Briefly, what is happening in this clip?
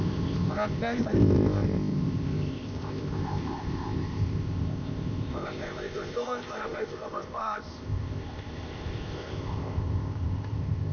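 Motorcycles and cars of a motorcade passing along a street.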